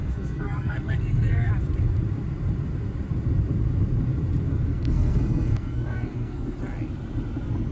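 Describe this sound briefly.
Steady road and engine rumble heard from inside a moving car's cabin, with faint, short snatches of voice coming and going over it.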